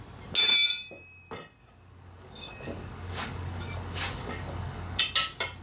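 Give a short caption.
Steel tire lever and metal tools clinking and knocking against an aluminium motorcycle rim while a tire is levered over the rim by hand, in irregular short strikes.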